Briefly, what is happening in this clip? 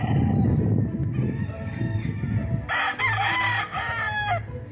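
Roosters crowing across a field.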